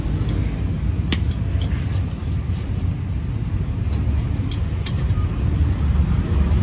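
Busy city street ambience: a steady low rumble of passing traffic, with a handful of sharp clicks or clatters, the loudest about one and a half seconds in.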